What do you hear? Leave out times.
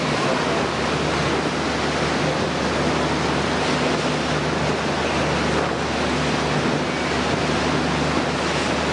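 Rushing, churning water of a motor boat's wake and wind buffeting the microphone, over the steady low hum of the boat's engine.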